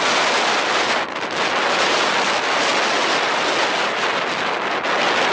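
Steady jet engine noise from a taxiing Boeing 777-300ER's GE90 turbofans, an even rushing sound with no clear pitch.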